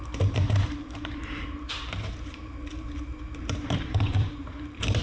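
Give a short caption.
Knife and bluegill knocking and tapping on a wooden cutting board during filleting.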